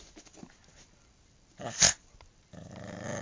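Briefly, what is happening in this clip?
Small dog growling in several bouts while playing tug-of-war with a plush toy: a play growl. A few sharp clicks stand out above the growling.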